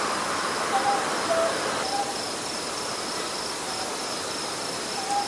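Ryukyu scops owl giving a few short, faint hoots, the clearest about a second in and near the end, over a steady high-pitched insect trill. A second, lower insect buzz cuts off about one and a half seconds in.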